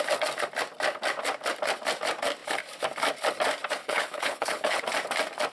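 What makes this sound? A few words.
paper slips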